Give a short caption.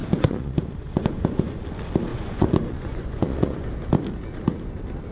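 Fireworks display.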